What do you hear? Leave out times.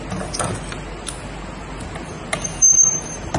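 Origami paper being handled, slid and creased by hand on a glass tabletop: scattered soft rustles and taps.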